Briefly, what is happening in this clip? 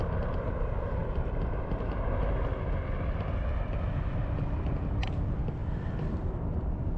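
Steady road-vehicle noise, a continuous low rumble.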